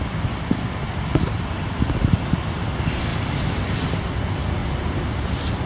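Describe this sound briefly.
Steady low outdoor background rumble.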